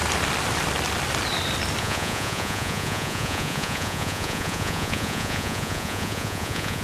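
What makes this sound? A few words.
rain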